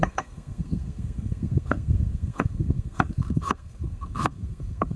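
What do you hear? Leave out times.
Cleaver slicing ginger and lemongrass on a wooden chopping board.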